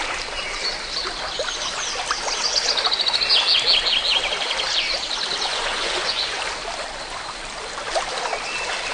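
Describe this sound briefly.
Steady flowing stream water with birds singing over it: short trilled phrases several times.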